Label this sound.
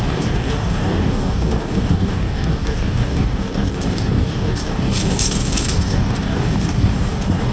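lure hooks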